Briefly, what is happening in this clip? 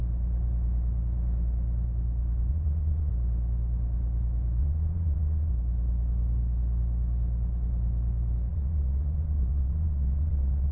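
A spits barge's diesel engine running steadily under way, a constant low drone.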